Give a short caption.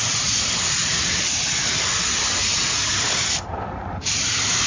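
Compressed-air paint spray gun hissing steadily as it sprays paint onto a motorcycle body panel. The trigger is let go briefly a few times.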